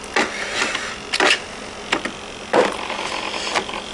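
Hands handling an RC model airplane's airframe and reaching into its cockpit to switch it on, giving a few sharp clicks and knocks. The loudest comes a little before three seconds in.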